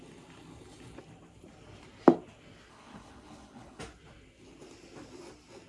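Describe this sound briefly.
Plastic shrink wrap being cut along the bottom of a cardboard box.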